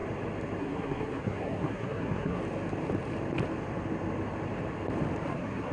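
Steady roadside noise of traffic and wind on a body-worn camera's microphone, with a few faint clicks.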